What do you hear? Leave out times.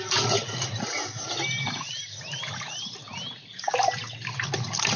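Birds chirping now and then against quiet outdoor ambience, with scattered clatter and knocks of handling.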